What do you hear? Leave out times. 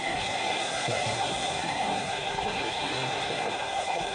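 Underwater ambience heard through a camera's housing: a steady muffled rush with a thin steady whine above it and scattered faint clicks.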